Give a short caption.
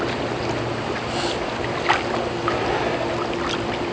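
Swimming-pool water sloshing and lapping as a child paddles in an inflatable swim ring, with a few small splashes.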